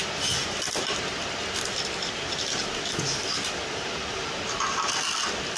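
Scattered small clicks and rustles of nylon zip ties being threaded and pulled through 3D-printed plastic frame parts, with a quick run of clicks a little before the end and one louder rustle near the end.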